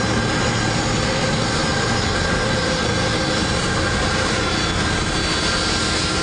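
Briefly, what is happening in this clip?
Airbus A330-223's Pratt & Whitney PW4000 turbofan engines running steadily at taxi power. A continuous jet rumble carries a whine of several steady tones.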